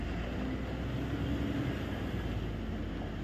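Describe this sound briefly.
Truck's diesel engine running as the truck moves slowly over rough, muddy ground, heard from inside the cab.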